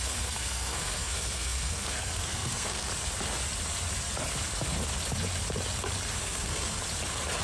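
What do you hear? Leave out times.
Minced lamb sizzling as it fries in a pan and is stirred, a steady crackling hiss with a few sharp taps.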